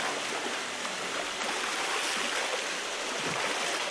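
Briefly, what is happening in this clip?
A hooked fish thrashing at the water's surface, splashing continuously while it is fought in to the bank.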